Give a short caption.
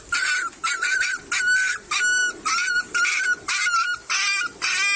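Rottweiler puppies yelping and whimpering.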